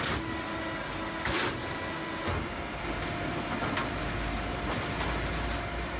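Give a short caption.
Automatic HVAC duct manufacturing line running.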